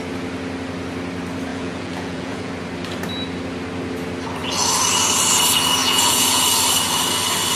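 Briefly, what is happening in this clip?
Single-hole steam wand of a Cafelffe EM653-3C espresso machine hissing into a milk pitcher.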